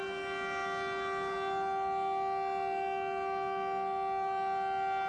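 Vande Bharat Express train horn sounding one long, steady blast, several notes held together as a chord, which stops near the end. It is the warning signal given as the train prepares to depart.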